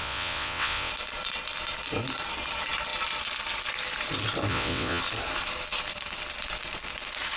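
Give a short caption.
Chicken thighs sizzling in hot oil in a cast-iron skillet as they are laid in piece by piece.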